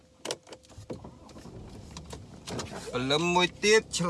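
A few small clicks and knocks inside a car cabin, then a man's voice starts talking about three seconds in.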